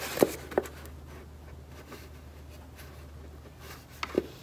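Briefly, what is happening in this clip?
Light knocks and clicks as the two taped halves of a helmet shell are pressed back together and handled on a table.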